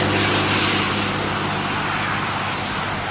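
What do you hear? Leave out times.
A motor vehicle passing by.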